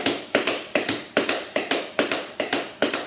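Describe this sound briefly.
Tap shoes doing stationary flaps on a board: a steady run of paired taps.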